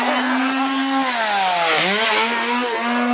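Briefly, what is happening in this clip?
Two-stroke chainsaw engine running at high revs.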